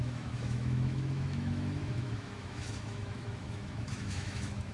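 A motor vehicle's engine running close by with a low steady hum. Several short rustling scrapes come in the second half as a styrofoam takeaway box is handled.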